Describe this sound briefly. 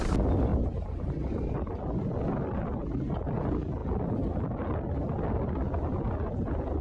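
Yamaha Ténéré 700 motorcycle's parallel-twin engine running under way, heavily mixed with wind buffeting the microphone.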